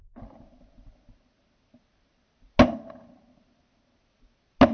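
Three 12-gauge shotgun blasts at close range: one at the start, one just under three seconds in and one about two seconds after that. Each is a sharp crack followed by a short echoing tail, the first tail being the longest.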